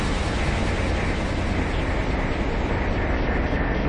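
A steady, loud low rumbling noise, its upper hiss gradually dulling.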